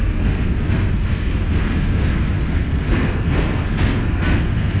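New York subway train running across the steel Manhattan Bridge: a loud, steady rumble of wheels on rails, with a few sharper rattles from about three seconds in.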